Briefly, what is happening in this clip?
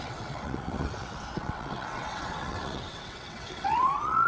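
A convoy of cars and trucks driving past.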